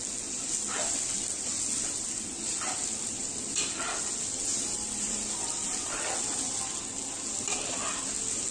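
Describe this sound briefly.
Flat rice noodles sizzling in a hot wok as a metal spatula stirs and turns them, with a steady frying hiss. Several sharp clanks of the spatula against the wok stand out.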